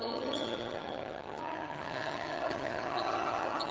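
A table tennis ball being struck back and forth in a rally: a series of sharp, irregular clicks of the celluloid-type ball off the rackets and the table, some with a short high ping, in a reverberant hall.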